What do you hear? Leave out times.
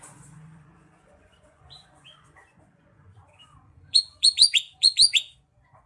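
Kutilang emas bulbul calling.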